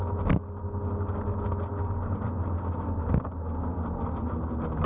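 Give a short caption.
Road vehicle's engine running steadily at cruising speed under wind rush on a vehicle-mounted action camera, with scattered sharp knocks.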